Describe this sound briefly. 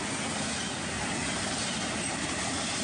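Union Pacific intermodal freight train passing close at speed.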